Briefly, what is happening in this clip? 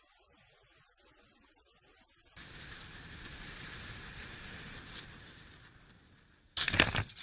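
A road collision caught on a dashcam.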